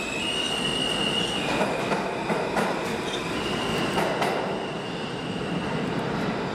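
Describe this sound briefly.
R160A subway train accelerating out of the station: its propulsion whines in steady tones that step up in pitch, over the loud roar of steel wheels on rail, with clicks as the cars cross rail joints.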